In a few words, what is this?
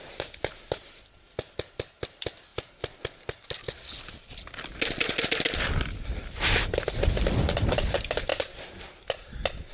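paintball marker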